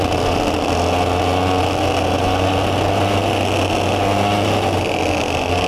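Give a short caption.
Racing kart engine heard onboard, with other karts' engines close by.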